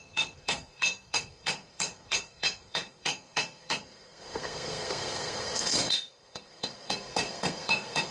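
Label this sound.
hammer on anvil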